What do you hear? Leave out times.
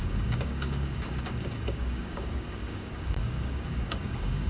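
Scattered clicks and small metallic clinks of a hand tool screwing in an expanding fastener that spreads open behind a panel, over a steady low rumble.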